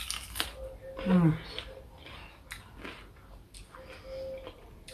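Crisp bite into a slice of raw, thick-walled red bell pepper, then chewing with faint crunching. About a second in, a short voiced hum falling in pitch is the loudest sound.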